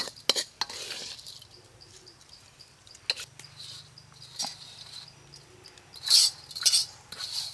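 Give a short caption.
Hard objects clattering and clinking in quick bursts, clusters of sharp clicks several times over, above a steady insect trill.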